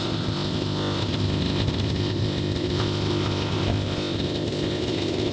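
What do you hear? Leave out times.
Two-stroke engine of a Kubota GC-S500 self-propelled grass mower running steadily under load while it mows overgrown grass.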